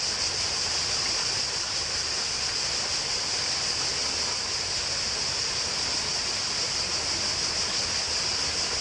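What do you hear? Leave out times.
Flowing water rushing steadily and evenly, a bright, unbroken hiss with no pauses or changes.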